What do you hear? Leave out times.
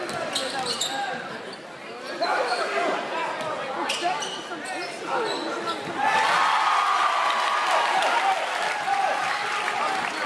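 Basketball being dribbled on a hardwood gym floor during live play, echoing in the hall, with players and spectators calling out.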